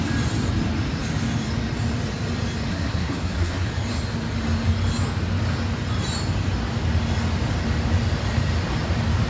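Double-stack intermodal container cars of a freight train rolling past: a steady low rumble of wheels on the rails, with several brief high-pitched wheel squeals.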